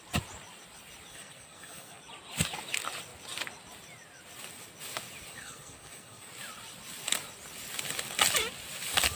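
A long-handled digging tool chopping into soil and grass with a few sharp knocks, spread out and separated by quiet stretches, followed by softer scuffs as the loosened soil is worked by hand.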